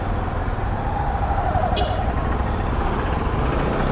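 Motorcycle engine running as the bike rides slowly through traffic, under a steady low rumble of wind and road noise.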